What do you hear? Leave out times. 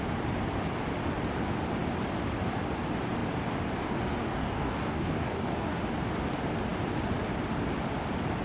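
Steady rush of river water running over shallow rapids, an even noise that does not change.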